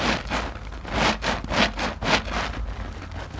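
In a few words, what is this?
loofah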